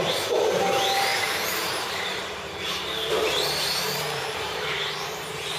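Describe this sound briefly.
Electric RC F1 cars running on a carpet track, their motors whining in repeated rising sweeps as they accelerate.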